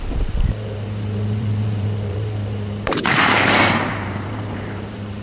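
A single shot from a Smith & Wesson 686 .357 Magnum revolver about three seconds in: a sharp crack followed by about a second of echo dying away. A steady low hum runs beneath it from about half a second in.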